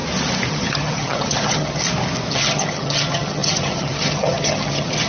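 A dog licking food off a small plate, with irregular wet smacks and clicks of tongue on plate, about two or three a second.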